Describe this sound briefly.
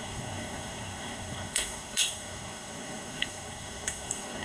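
Aluminium LED flashlights handled on a tabletop.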